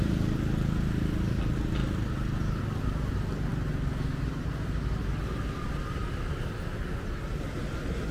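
City street traffic: engines of passing vehicles, a deep rumble that is loudest at the start and eases off over the next few seconds.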